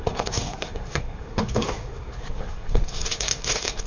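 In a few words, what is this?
card pack wrapper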